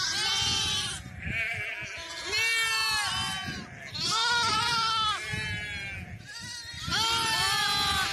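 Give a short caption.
A crowd of young lambs and goat kids bleating nonstop, many calls overlapping one another.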